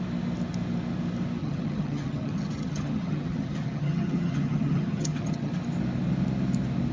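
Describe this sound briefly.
Steady low hum of room background noise, with a few faint clicks of small clear plastic keycap parts being pulled apart and fitted together by hand.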